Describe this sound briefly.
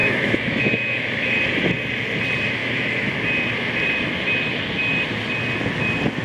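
Vehicle back-up alarm beeping over and over at one high pitch, over a steady engine rumble.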